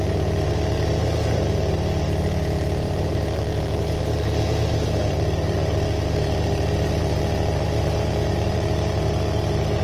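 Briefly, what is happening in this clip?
Small lawn-care engine running at a steady speed while a string trimmer edges the grass along a concrete path.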